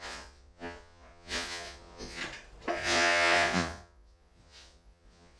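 Handling noise from metal ceiling framing work: a string of short scrapes and knocks, with one louder scrape lasting about a second around two and a half seconds in.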